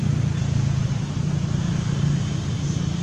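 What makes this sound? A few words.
vehicle engine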